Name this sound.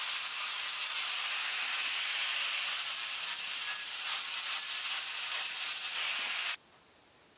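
sander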